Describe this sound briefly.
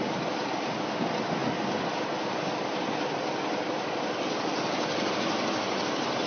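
Diesel-hauled heritage passenger train in motion, heard from an open carriage window.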